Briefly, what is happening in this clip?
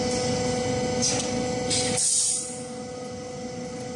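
Wire mesh production line machinery running.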